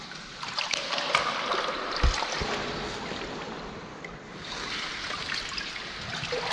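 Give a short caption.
Water splashing, trickling and streaming off a scuba diver and his gear as he hauls himself out of a flooded mine shaft up a steel ladder.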